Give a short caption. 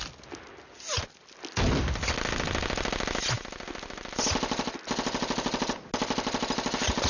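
Automatic gunfire in long rapid bursts with short pauses between them.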